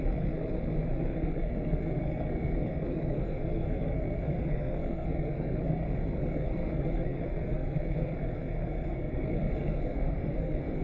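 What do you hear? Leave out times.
Car cabin noise while driving: a steady low rumble of engine and tyres on the road.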